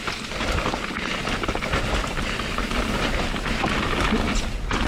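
Mountain bike riding fast down a wet dirt trail: tyre noise and wind rumble on the microphone, with many small clatters and knocks from the bike over bumps. It grows steadily louder as speed builds.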